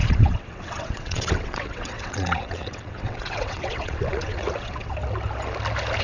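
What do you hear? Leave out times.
Shallow creek water running and splashing around the wader and landing net.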